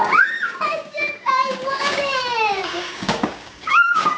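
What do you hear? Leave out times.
Young children's excited, high-pitched voices, rising and falling, with no clear words. Brown wrapping paper crackles and tears as they unwrap presents.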